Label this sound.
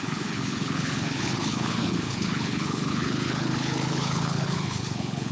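vehicle engine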